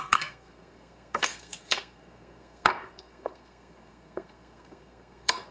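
Sharp clinks and clicks of glass and metal as a swing-top glass bottle and metal measuring spoons are handled: a quick cluster at the start, then single knocks spaced out over the next few seconds. The stand mixer is not running.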